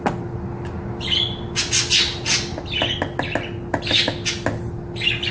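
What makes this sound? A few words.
bird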